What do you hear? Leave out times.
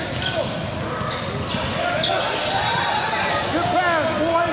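Basketball game sounds in a large gym: a basketball bouncing on the hardwood floor and indistinct voices of players and spectators, with a few short high squeaks of sneakers on the court.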